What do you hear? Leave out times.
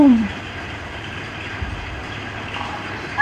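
A baby monkey's short high calls.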